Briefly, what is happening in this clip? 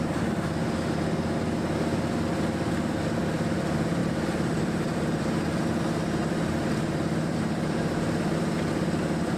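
Heavy diesel engines of road-paving machinery running steadily with a constant engine hum.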